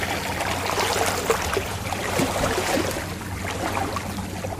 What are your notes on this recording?
A late afternoon in Vatlestraumen on the outskirt of Bergen, Norway. There was next to no wind for the first time i ages, so I ran out to do some recording of a narrow fjord. Vatlestraumen is a busy route in and out of Bergen harbor, so you can hear both smaller crafts, and bigger ships in this relatively short recording. There is also a nearby airport, and a bridge. You can also hear some birds in the background, Recorder: Zoom H6, Mic: 2x Røde M5 MP in Wide Stereo close to the water, Normalized to -7.0 dB in post